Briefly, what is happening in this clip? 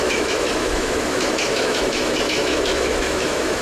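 Flat spatula stirring tomato purée into chicken curry in a nonstick pan: short scraping and clicking strokes come in small clusters several times, over a steady hum and hiss.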